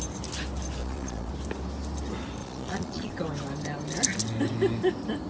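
Two puppies play-fighting: light metallic jingling clicks, like a collar tag, throughout, and low growling sounds from about three and a half seconds in.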